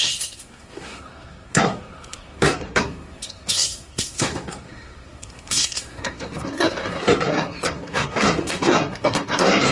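Locking vise-grip clamps being released and pulled off a steel body panel: a string of sharp metal clicks and clanks, with the tools clattering together, busiest in the last few seconds.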